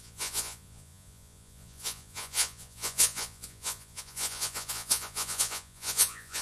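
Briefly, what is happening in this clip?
Plastic 7x7 speed cube being turned fast by hand: quick runs of clicking, clacking layer turns with short pauses between them.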